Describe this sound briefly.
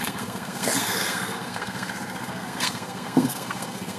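A steady low motor-like drone with scattered knocks and splashes from a fish trap being handled on a wooden boat on the water.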